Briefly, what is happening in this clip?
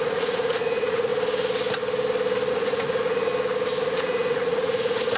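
Four-lane automatic packing machine running: a steady hum with short mechanical clacks repeating through its cycle.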